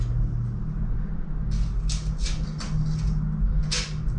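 Steel tape measure being pulled out and held across a steel plate: a scatter of light clicks, taps and scrapes over a low steady hum.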